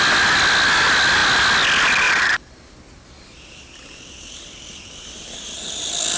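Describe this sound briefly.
Onboard sound of an LRP S10 Blast TX radio-controlled truggy driving off-road. Its motor and drivetrain whine high, the pitch rising and falling with the throttle.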